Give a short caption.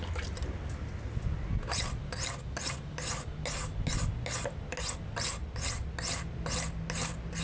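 Kitchen knife blade stroked back and forth across a cheap, water-wetted sharpening stone.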